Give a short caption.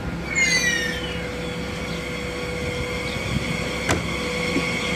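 DB class 445 Twindexx Vario double-deck electric multiple unit running in alongside the platform, its steady electric whine and rolling noise growing louder.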